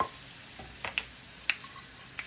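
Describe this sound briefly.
Curry leaves and whole dried red chillies sizzling and crackling in hot oil in a small frying pan for a tadka.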